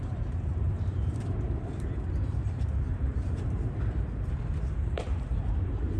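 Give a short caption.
Baseball practice.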